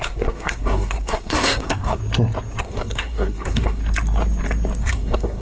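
A person chewing and biting food close to a clip-on microphone: a dense, unbroken run of mouth clicks and smacks.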